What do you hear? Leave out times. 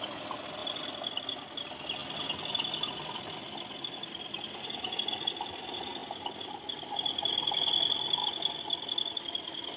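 OO gauge Accurascale Class 37 model locomotive running on the track, its factory-fitted ESU LokSound 5 decoder playing the diesel engine sound through the onboard speaker, with the rattle of the wheels on the rails.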